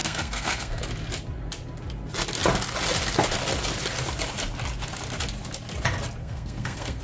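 Hot roasted red pepper pieces being picked off a baking tray by hand and dropped into a soup pot: a busy run of rustling, scraping and small clattering clicks, heaviest in the middle.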